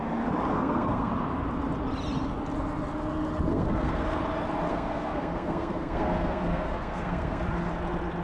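A motor vehicle running steadily with a low hum and road noise, swelling briefly about three and a half seconds in.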